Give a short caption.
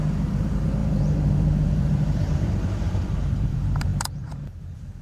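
An engine running steadily with an even, low hum.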